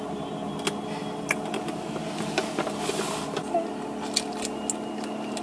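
Steady low hum in a car's cabin, with scattered small clicks and rustles of movement.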